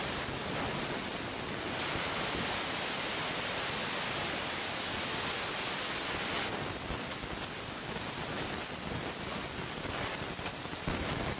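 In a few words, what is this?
noise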